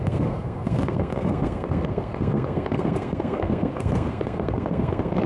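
Aerial fireworks display: shells bursting in rapid, overlapping bangs and crackles, one after another without a pause.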